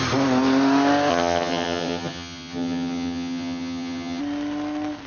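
Porsche 911 Carrera rally car's air-cooled flat-six at full throttle, revving up through the gears. There are two quick upshifts, one shortly after the start and one about two seconds in, and the engine lifts off near the end as the car pulls away.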